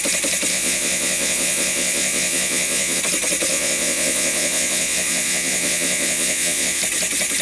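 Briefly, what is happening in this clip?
Small brass overhead-crank model steam engine running steadily on compressed air. It makes a rapid, even chuff of exhaust puffs over a constant hiss.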